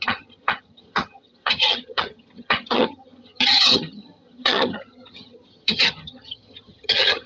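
Metal spatula scraping and clinking against a wok while tossing chopped vegetables, a dozen or so irregular strokes, some sharp clinks and some longer scrapes.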